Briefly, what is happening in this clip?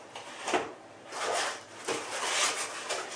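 Unboxing handling noise: a long cardboard box and the clear plastic bag around an air rifle rustling, crinkling and knocking in irregular bursts as the rifle is lifted out.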